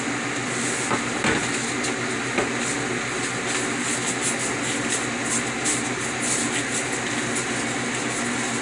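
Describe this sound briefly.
Steady low hum of a running kitchen appliance or fan.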